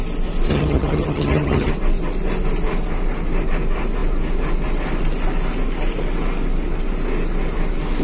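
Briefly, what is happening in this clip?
Inside a coach bus cabin, engine and road noise as the bus slows into a toll plaza.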